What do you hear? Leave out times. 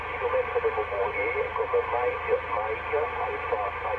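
A CB transceiver's speaker carrying a distant station's voice on upper sideband, narrow and thin, with steady band hiss underneath throughout.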